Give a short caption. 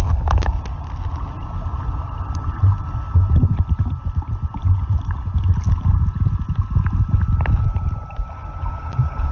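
Moving water, gurgling and sloshing.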